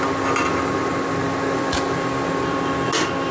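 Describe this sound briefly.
Snacks deep-frying in oil in a pan over a steady hum, with a few light clinks of a utensil against cookware.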